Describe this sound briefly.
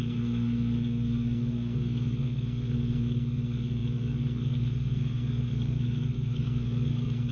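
A ski boat's engine running steadily at towing speed, with water and wind noise.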